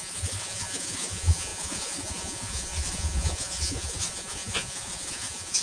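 Sesame-crumbed chicken tenders sizzling faintly in a frying pan, with several light clicks in the second half.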